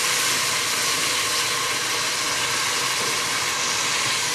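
Browned onions sizzling in hot oil in an aluminium pot, with a little water just added: a steady hiss.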